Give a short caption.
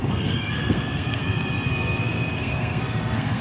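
Outboard motor running steadily on the boat's transom while the boat sits on its trailer.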